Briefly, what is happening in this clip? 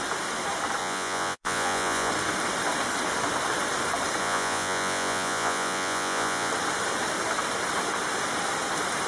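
Steady rain falling, an even hiss with scattered louder drops.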